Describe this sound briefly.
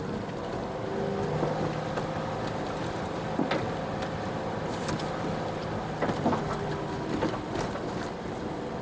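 Car driving slowly over a rough, rutted dirt track: steady engine hum under tyre and road noise.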